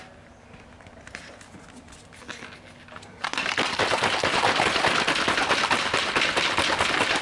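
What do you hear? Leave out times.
A few light clicks and taps of handling.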